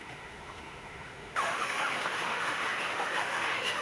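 A colony of white-breasted cormorants at their tree nests calling. A busy chatter of many overlapping bird calls starts suddenly about one and a half seconds in, after faint quiet background.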